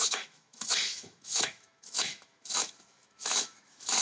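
A kitchen knife slicing a white onion onto a plastic cutting board: seven short crunchy cuts at a steady pace, about one every two-thirds of a second.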